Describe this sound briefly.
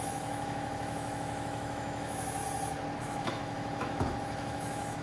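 John Deere 2038R compact tractor's diesel engine running steadily under load while its 270B backhoe works, with a steady whine over it. A few short knocks of the bucket against broken concrete come through.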